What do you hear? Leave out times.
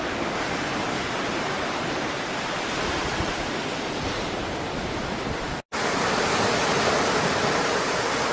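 Small ocean waves breaking and washing up a sandy beach: a steady rush of surf that swells and eases as each wave runs up the sand.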